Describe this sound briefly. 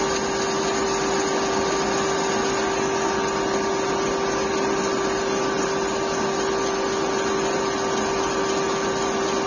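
Laser cutter's fume-extraction ventilation fan running steadily, a loud rushing hiss with a steady hum, while the machine engraves plywood.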